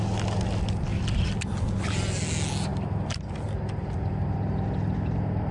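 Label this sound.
trolling motor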